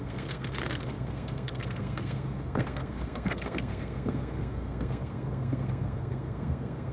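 Footsteps and small jangling clinks of a person climbing over rock, loudest in a cluster of sharp clicks in the first half, over a steady low hum.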